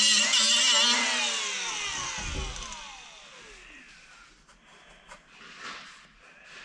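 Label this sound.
die grinder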